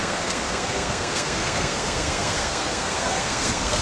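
Steady rushing outdoor noise, even and unpitched, with a few faint light knocks.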